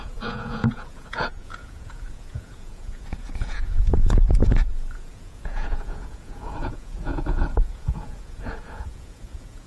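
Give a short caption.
A dog gnawing and crunching on a raw lamb leg bone: irregular wet chewing and scraping with sharp cracks of teeth on bone.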